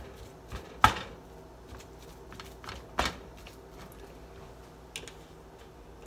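A spatula scraping and knocking against a nonstick skillet as ground sausage is broken up in the pan, with two sharper knocks about a second and two and a half seconds in.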